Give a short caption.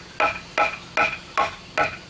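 Hammer driving a steel chisel into a wooden block.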